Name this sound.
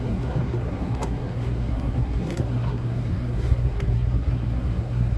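rustling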